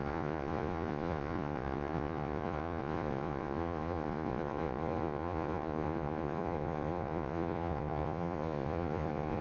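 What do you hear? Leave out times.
MTR M-Train electric metro train running between stations, heard from inside the carriage: a steady, loud rumble of wheels on rail and running gear.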